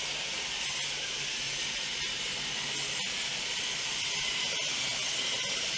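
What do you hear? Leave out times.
Tracked robot's two DC gear motors and treads running steadily as it drives across a hard floor, with a steady hiss and whine.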